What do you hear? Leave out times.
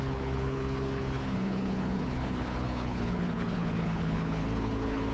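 Ducati Panigale V2's V-twin engine at racing speed, its pitch climbing hard through the gears with sudden drops at the upshifts, and falling away several times as it slows for corners before pulling up again. A steady rush of wind runs under it.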